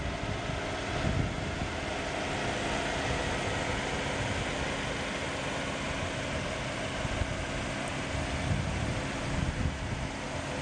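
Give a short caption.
A car engine idling steadily.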